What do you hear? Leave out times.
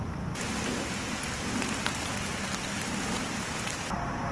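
Steady outdoor background noise.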